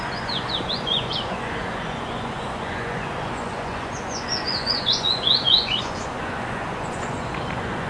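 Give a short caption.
Songbird singing three short phrases, each a quick run of notes falling in pitch, over a faint steady outdoor hiss.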